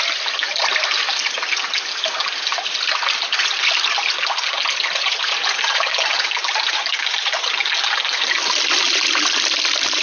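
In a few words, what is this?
stream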